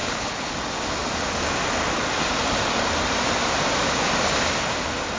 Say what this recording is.
Soundscapes > Nature
Heavy seawaves - Side - 14 06 2015 - 21h21
Lightly edited. Enjoy! And a happy new year.
Field-Recording, Sea, Side